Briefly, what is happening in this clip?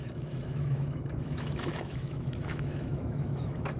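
Fishing boat's engine running steadily at a constant pitch.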